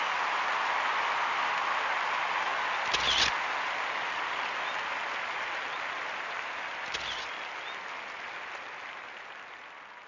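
A crowd applauding steadily, with brief sharper accents about two and a half and six and a half seconds in, fading out toward the end.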